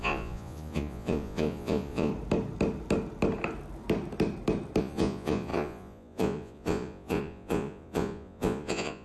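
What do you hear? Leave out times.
Hand hammer striking red-hot steel wire rope on a steel anvil.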